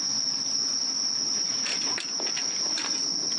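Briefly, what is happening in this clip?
Night insects chirping in one continuous, high-pitched trill.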